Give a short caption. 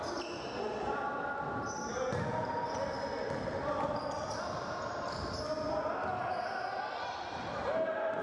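Indoor basketball game in an echoing gym: a ball bouncing on the hardwood floor and players calling out.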